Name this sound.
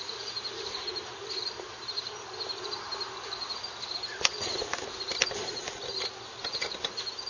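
cricket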